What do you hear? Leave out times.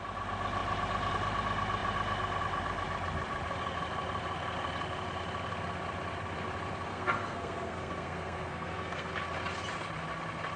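Heavy diesel engines of a log loader and a logging truck running steadily.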